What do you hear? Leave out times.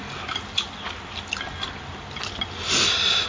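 Close-up eating sounds: chewing and small mouth clicks mixed with chopsticks tapping against ceramic plates of instant ramen.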